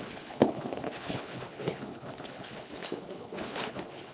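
Cardboard box flaps being pulled open and folded back by hand: irregular crackling and rustling of cardboard, with a sharp snap about half a second in.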